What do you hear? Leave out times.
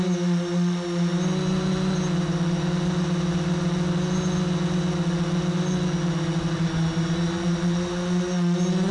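The motor of a radio-controlled model boat, heard up close from on board, running steadily with a low hum over the rush of the drive. Its pitch rises and falls a few times as the throttle changes.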